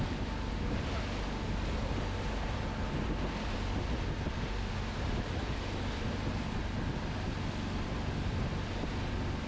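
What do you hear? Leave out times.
Wind buffeting the microphone on a moving boat, a steady rush with the drone of the boat's engine underneath.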